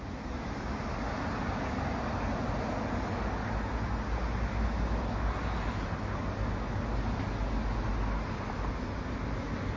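Steady road traffic noise, an even wash with a low rumble and no distinct events.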